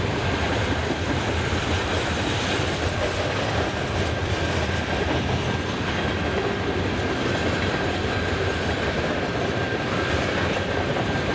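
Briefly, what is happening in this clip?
Freight train of tank cars rolling past: steady rumble and clatter of steel wheels on the rails, with a faint, high, steady tone above it.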